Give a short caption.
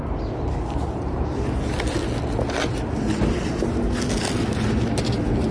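Paper food bag and wrapper being handled, with short crinkles and taps, over a steady low background rumble.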